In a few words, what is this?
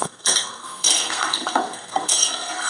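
spatula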